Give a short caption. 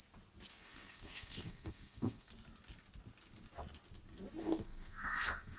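Steady high-pitched drone of crickets.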